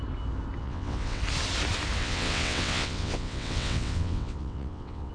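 Mountain bike riding a dirt trail: a steady low rumble of wind buffeting the camera microphone, with a loud hissing rush of tyres and air swelling from about a second in and dying away near four seconds.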